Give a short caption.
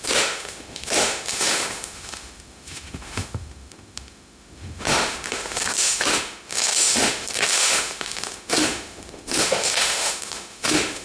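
Hands squeezing, kneading and stretching a large batch of slime full of small foam beads, making crackling, crunching clicks in quick bursts with a few short pauses.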